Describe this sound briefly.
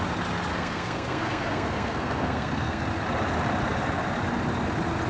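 Heavy trucks' diesel engines running at low speed as they pull in, a steady mechanical rumble throughout.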